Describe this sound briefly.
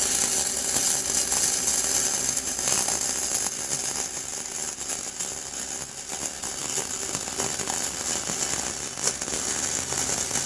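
Flux-core wire-feed welding arc running steadily on a steel pipe joint with 0.045-inch flux-cored wire: a steady hiss with scattered sharp pops. This is the first cap pass on a 6G pipe weld.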